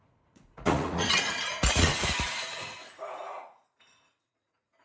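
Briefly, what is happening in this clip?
Glass and crockery crashing and shattering.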